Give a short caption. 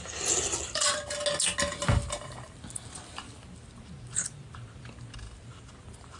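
A man drinking from a bottle: sipping and swallowing sounds with small clicks.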